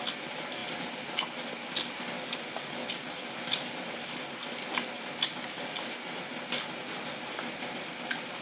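Close-up eating sounds: fingers picking through oily noodles on a plate and chewing, heard as scattered sharp clicks and soft squishes at irregular moments, over a steady background hum.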